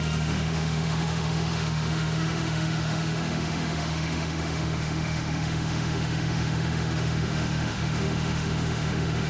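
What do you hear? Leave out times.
Side-by-side UTV engine idling steadily, a constant low drone without revving.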